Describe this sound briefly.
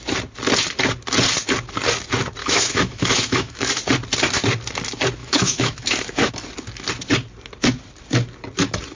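Slime being squeezed and kneaded by hand, giving off rapid crackling clicks and pops.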